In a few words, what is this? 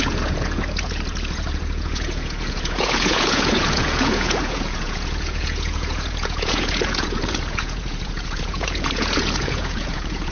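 waves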